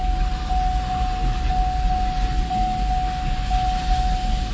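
Car driving, heard from inside the cabin as a continuous low rumble. Over it sounds a steady single high tone of unchanging pitch, which cuts off near the end.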